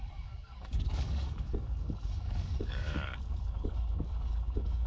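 Piper single-engine propeller airplane's piston engine starting up and settling into a steady, loud low idle, heard from inside the cabin. It catches right at the start and reaches full strength about a second in.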